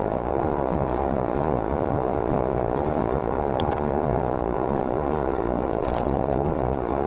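Steady rushing wind and road noise on a handlebar-mounted action camera on a moving road bicycle, with a few faint clicks.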